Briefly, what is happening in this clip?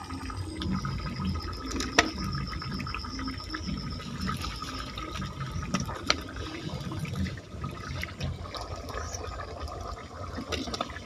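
Thick chicken curry with potatoes bubbling at a simmer in a metal kadai over a wood fire, in its last minute or so of cooking, with scattered crackles from the burning wood.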